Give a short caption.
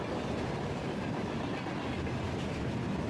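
Freight train's tank cars and open hopper wagons rolling past close by at speed: a steady rumble with clattering wheels on the rails.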